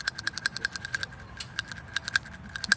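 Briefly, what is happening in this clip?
Rapid metallic clicking from hand tools.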